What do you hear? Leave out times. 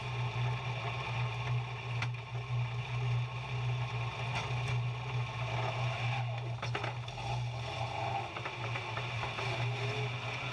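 Oval-track stock car's engine heard from inside the cockpit, running loud and steady with little change in pitch.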